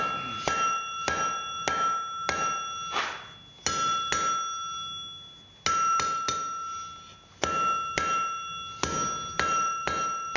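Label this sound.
hammer and anvil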